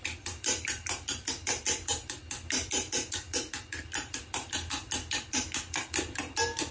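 Raw eggs being beaten in a stainless steel bowl, the thin utensil clicking against the metal side in a fast, even rhythm of about five strokes a second. The beating stops just before the end.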